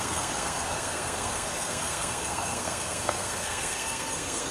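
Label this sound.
insects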